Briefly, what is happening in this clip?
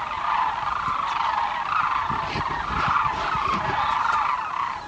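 A large flock of sandhill cranes calling as it flies overhead, many birds' calls overlapping into one steady chorus.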